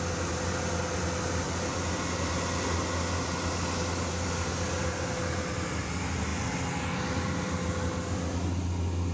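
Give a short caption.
Light high-wing propeller plane's engine and propeller running steadily, heard loud from inside the cabin: a constant low hum under broad rushing noise.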